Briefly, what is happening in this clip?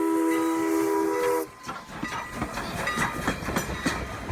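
Steam locomotive No. 89's whistle blowing for the crossing, several pitches sounding together as one chord: a long blast, a brief short one.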